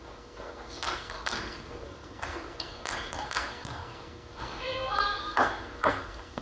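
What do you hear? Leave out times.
Plastic table tennis ball bouncing, with sharp single ticks off the table and racket.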